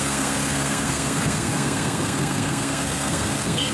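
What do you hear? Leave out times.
Rice combine harvester's engine and harvesting machinery running steadily at a constant pitch while it cuts lodged rice.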